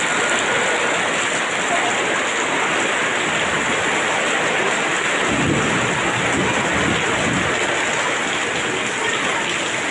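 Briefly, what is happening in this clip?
Heavy rain pouring down steadily and splashing on wet ground.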